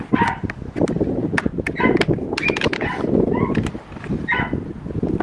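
Sharp clicks and rattles of a flathead screwdriver prying plastic retaining clips on a Jeep's factory grille insert, mostly in the first three seconds. Short animal calls sound several times over it.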